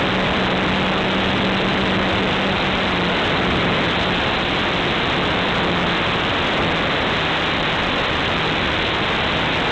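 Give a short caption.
Radio-controlled model airplane's motor and propeller heard from on board, running steadily through the take-off run and climb. The sound is a loud, dense rushing noise with a faint low hum that shifts in pitch a few times.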